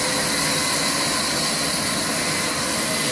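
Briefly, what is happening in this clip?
Electric-motor-driven vertical band saw running steadily while a wooden plank is fed through the blade. It makes a continuous mechanical whine with a strong high hiss of the blade cutting timber, and the hiss shifts in strength a couple of times as the cut goes on.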